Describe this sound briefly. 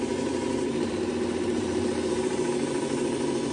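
Work Sharp electric belt sharpener running steadily, its abrasive belt grinding the bevel of a steel paper-cutter blade held to it at a matching angle.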